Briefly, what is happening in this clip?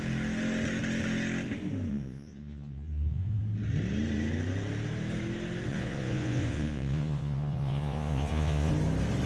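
AWD Plymouth Voyager minivan's V6 engine revving hard in several long rising and falling surges while it churns through deep mud. A rushing hiss of spinning tyres and flung mud runs under the engine.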